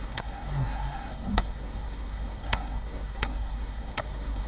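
Computer mouse clicking about five times at irregular intervals, sharp single clicks, over a steady low hum.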